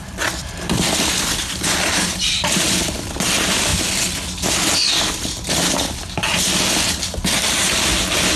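A hand rummaging through a cardboard box full of foam packing peanuts: the peanuts rustle and crunch against each other and the box in uneven bursts.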